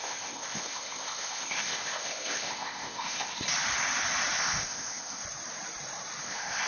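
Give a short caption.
Water rushing and splashing steadily as it pours from the flume's overflow spout into the tail race beside the waterwheel. The water gate is closed, so all the flow is bypassing the wheel.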